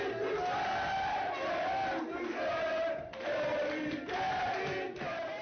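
A group of men chanting loudly together in a football-club chant, led by one voice shouting through a microphone, in short repeated phrases of about a second each.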